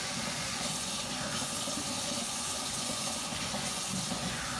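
Kitchen faucet running steadily into a stainless steel sink while a tomato is rinsed under the stream; the water cuts off abruptly at the very end as the tap is shut.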